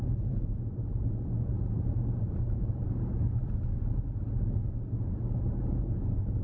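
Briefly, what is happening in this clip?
Steady low rumble of a car driving along a road, its engine and tyre noise heard from inside the cabin.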